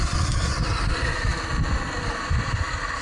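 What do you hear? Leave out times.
Electric motors and gears of RC scale crawler trucks whining steadily as they crawl up a steep dirt slope, over irregular low rumbling knocks on the microphone.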